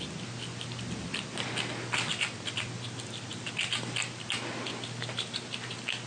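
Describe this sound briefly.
Gray squirrel nibbling a ginger snap cookie: faint, rapid crunching clicks in short runs, with a few sharper clicks.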